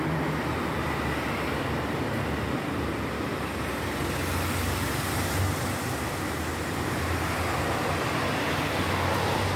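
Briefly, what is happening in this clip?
Steady city road traffic: cars driving past close by, their engine hum swelling now and then over a constant rush of traffic noise.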